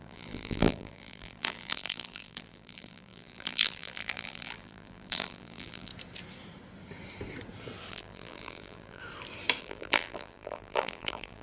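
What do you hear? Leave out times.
A thin plastic water bottle crinkling and clicking in the hands as its screw cap is twisted open, an irregular string of sharp crackles and clicks.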